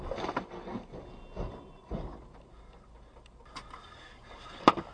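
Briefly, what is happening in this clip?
A car crash heard from a dashcam car over steady road noise.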